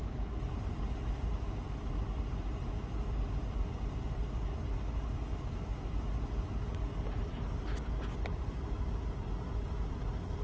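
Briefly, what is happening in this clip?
Vehicle engine idling with a steady low rumble, heard from inside the cab, with a few faint clicks.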